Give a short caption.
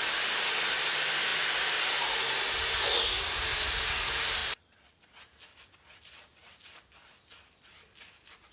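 Angle grinder grinding rust and flaking scale off an old steel I-beam, its motor whine wavering as it is pressed against the metal.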